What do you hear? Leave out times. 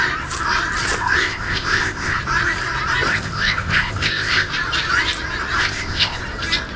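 A flock of farmyard fowl calling loudly and without a break, a dense chorus of harsh, rapid calls. They are agitated because one of their flock is stranded on the other side of a fence.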